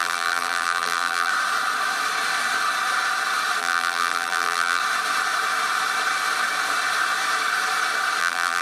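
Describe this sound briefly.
Electric coffee grinder switched on abruptly and running steadily, grinding coffee beans straight into a paper filter held under its spout.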